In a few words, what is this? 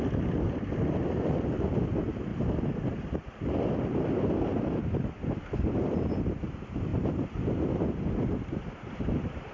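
wind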